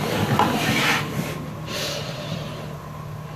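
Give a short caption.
Footsteps and shuffling on wooden stairs with rustling and handling noise, broken by a few sharp knocks.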